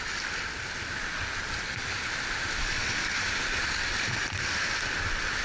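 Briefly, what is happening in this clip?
Steady rushing of a flooded creek's whitewater rapids heard from a kayak running them, with paddle splashes.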